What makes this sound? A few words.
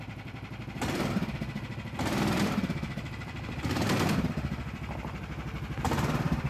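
golf cart engine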